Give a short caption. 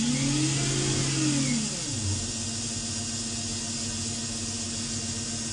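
Siemens electric drive motor of a BMW E31 840Ci electric conversion being revved while the car stands still. Its whine rises and falls in pitch.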